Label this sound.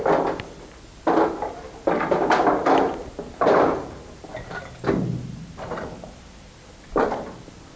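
footsteps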